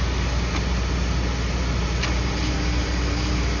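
Car engine idling, a steady low hum heard from inside the cabin, with a couple of faint ticks and a steady tone joining in the last second and a half.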